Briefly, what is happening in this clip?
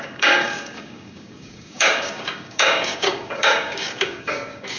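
Socket ratchet tightening a spark plug back into a mower engine's cylinder.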